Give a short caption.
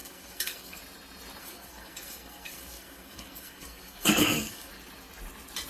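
Kitchen dishes and utensils clinking and knocking now and then.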